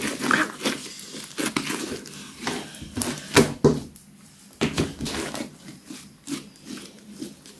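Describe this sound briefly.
Hands stretching, folding and squeezing slime mixed with eyeshadow: irregular wet squelches, pops and crackles, with a few louder pops scattered through.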